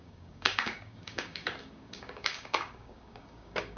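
Plastic packaging and a small plastic cup being handled on a table: a string of short, sharp crackles and clicks over about three seconds.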